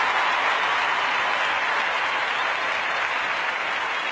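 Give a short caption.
Audience applause, a steady even clapping that slowly fades.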